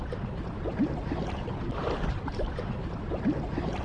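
Water lapping and gurgling against a kayak's hull in small, irregular plops, over a low rumble of wind on the microphone.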